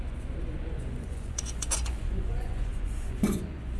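A few short, light metallic clicks and taps as the parts of a truck's air compressor head are handled: three close together about halfway through and one more near the end, over a steady low hum.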